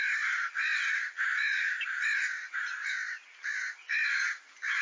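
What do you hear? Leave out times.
Wild birds calling: a long run of harsh, raspy calls.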